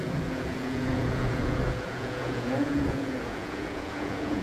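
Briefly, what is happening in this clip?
A car's engine running while driving on the road.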